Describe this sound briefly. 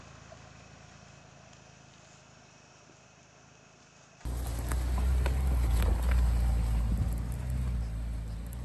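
Ford Bronco Sport SUV moving slowly along a dirt trail: engine and tyres rumbling low over dirt and stones.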